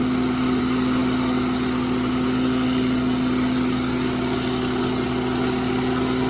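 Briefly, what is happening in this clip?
Small petrol engine of rail thermite-welding equipment running steadily.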